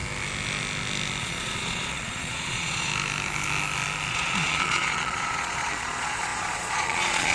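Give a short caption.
Rattle Stick cordless vibrator on a walking groover's pole, buzzing steadily as the groover is pushed through wet concrete to cut a control joint.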